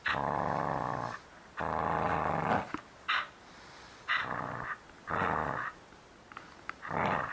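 A dog play-growling while it mouths and shakes a knotted rope toy. The growls come in a string of stretches of about a second or shorter, with short pauses between.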